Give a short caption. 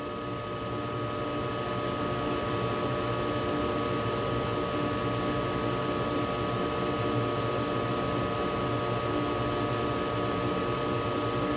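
Steady electric hum and hiss inside the driver's cab of an ICE high-speed train, a mix of held tones over an even noise.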